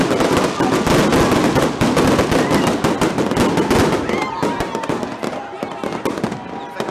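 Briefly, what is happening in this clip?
A crowd shouting and cheering.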